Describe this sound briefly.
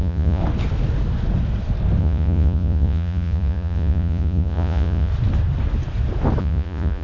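Wind noise on a GoPro action camera's microphone from a bicycle moving at riding speed: a steady low rush, with a few faint brief knocks mixed in.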